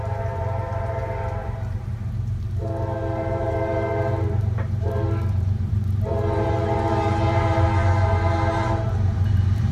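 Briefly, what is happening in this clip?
CSX freight diesel locomotive approaching and sounding its air horn in a string of long and short blasts. Under the horn, the low rumble of the train grows steadily louder.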